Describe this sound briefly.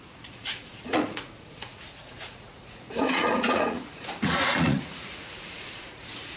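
Gloved hands rubbing over the primer-surfaced steel body of a 1978 Lincoln Mark V while smoothing the primer.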